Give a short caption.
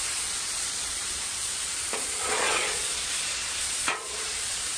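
Diced chicken sizzling in olive oil on a steel Blackstone flat-top griddle, with a few scrapes of a metal spatula across the steel as the pieces are pushed into a pile.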